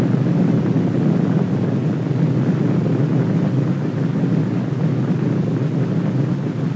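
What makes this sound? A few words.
rumble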